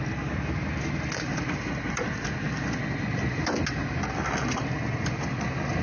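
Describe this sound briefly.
Small fishing boat's motor running steadily.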